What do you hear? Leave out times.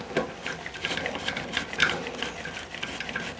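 A hand-held 11-in-1 screwdriver turns screws down through a plastic bidet-seat mounting bracket into the toilet's rubber mounting bushings, making a run of rapid, irregular clicks and scrapes.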